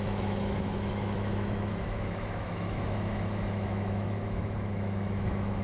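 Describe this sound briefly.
Large farm tractors' diesel engines running steadily under load as they push and pack chopped corn silage on the pile.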